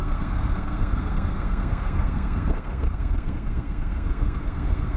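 Triumph Tiger 900 GT Pro motorcycle cruising steadily at about 50 mph. Wind rushes and buffets on the microphone, and the three-cylinder engine and road noise run underneath.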